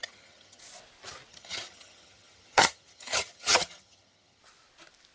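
A sheet of brown cardboard being bitten and torn off with the teeth: a few soft crackles, then three louder rips in quick succession a little past halfway.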